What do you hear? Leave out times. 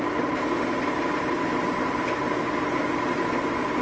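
Metalworking machine tool running steadily, a constant motor whine with a hiss underneath, as it takes a cut on a motorcycle cylinder part.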